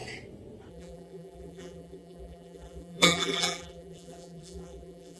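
Hands spreading crumbly ground-almond filling over a buttered filo sheet, with faint rustling and scratching. About three seconds in, a short loud clatter lasts about half a second.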